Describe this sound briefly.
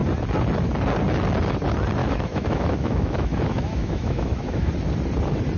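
Sea surf breaking and washing through the shallows, with strong wind buffeting the microphone, a steady loud rush throughout.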